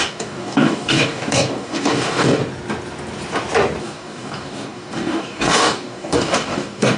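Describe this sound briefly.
Aluminium extrusion rails and steel brackets and bolts of a Holzfforma Alaskan chainsaw mill clinking and clattering on a wooden workbench while being fitted together.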